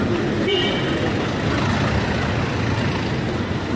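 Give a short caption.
Steady city street traffic noise, a low rumble of passing vehicles.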